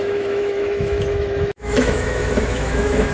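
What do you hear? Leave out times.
Robot vacuum cleaner running with a steady motor hum.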